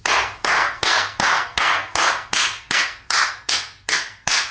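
A man clapping his hands in a steady, even rhythm, about thirteen sharp claps at roughly two and a half a second.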